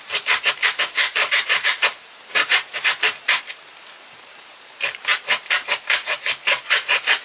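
Junior hacksaw sawing a slot into the end of a cardboard tube: quick back-and-forth rasping strokes, about six or seven a second, in three runs with short pauses between them.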